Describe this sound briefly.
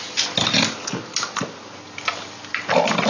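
English bulldog eating noisily from a stainless-steel bowl: wet chewing and crunching full of sharp clicks, over repeated grunting, wheezy breaths.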